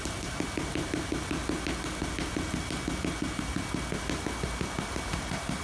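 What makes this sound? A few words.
patting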